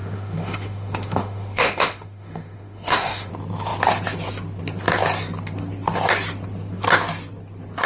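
Kitchen knife slicing a yellow bell pepper on a cutting board: a crisp cut ending in a knock of the blade on the board, about once a second, seven strokes.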